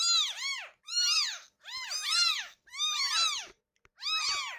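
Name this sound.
kitten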